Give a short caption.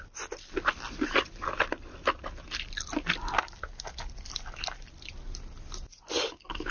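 Close-miked eating of king crab: a steady run of chewing, biting and wet mouth sounds on crab meat, mixed with crackling clicks as the crab's shell is pulled apart.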